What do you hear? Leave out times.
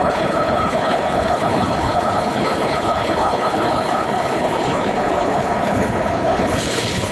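Freight wagons rolling past behind a Class 66 diesel locomotive, their wheels squealing in several steady high tones that slide slightly lower.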